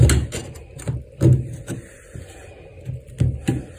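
A scraper blade scraping old toilet wax off a toilet flange and the tile floor beside it: a few irregular scrapes and knocks, the loudest right at the start, others about one and a half seconds in and again near three and a half seconds.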